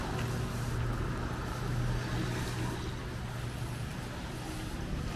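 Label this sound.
car engine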